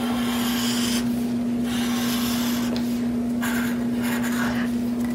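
Black Sharpie felt-tip marker drawing on paper: faint scratchy strokes, several in a row, as the outline of a knife is traced.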